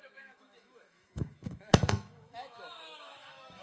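A microphone dropped and hitting the ground: two sharp thuds about a second and a half and two seconds in, the second the louder.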